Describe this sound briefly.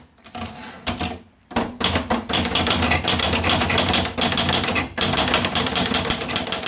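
Olivetti Lettera 25 manual portable typewriter.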